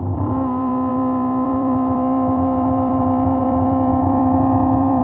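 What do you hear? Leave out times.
Kawasaki ZX-25R's 249 cc inline-four running through a Leo Vince GP Corsa Evo short full-system exhaust, heard from the rider's seat. It jumps and drops in pitch through gear changes.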